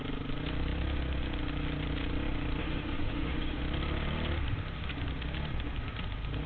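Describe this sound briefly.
Honda dirt bike engine running at a steady, moderate pace while the bike is ridden over a dirt trail.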